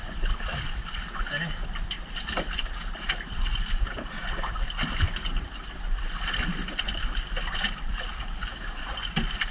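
Water sloshing and splashing against the hull and outriggers of a small outrigger boat at sea, a steady wash with scattered small splashes, over a low rumble of wind on the microphone.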